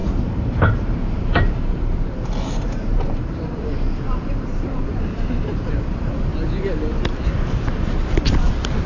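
Steady low rumble of street traffic, with a few sharp clicks.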